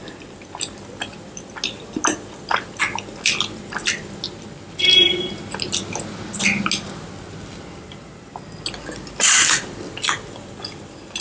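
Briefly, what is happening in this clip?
Close-miked chewing of creamy macaroni and cheese: a run of small wet mouth clicks and smacks, with a few louder sharp sounds scattered through.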